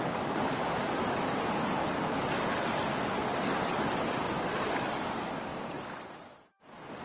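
Fast-flowing mountain river: a steady, even rush of water that cuts out briefly near the end.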